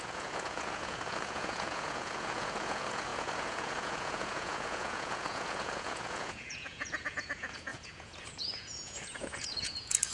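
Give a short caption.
Heavy rain falling steadily on the lake and the umbrella overhead, a dense even hiss.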